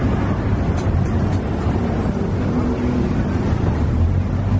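Steady low rumble of outdoor background noise, with a few light clicks between one and two seconds in.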